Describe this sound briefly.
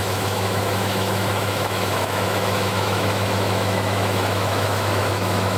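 4x4 tractor's engine running steadily under load while driving a side-mounted rotary mower through tall grass, a constant low drone with no changes in pitch.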